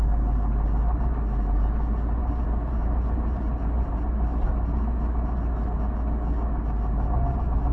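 Steady low rumble of a car's engine and road noise inside the cabin, as picked up by a dashcam. It cuts off abruptly to silence near the end.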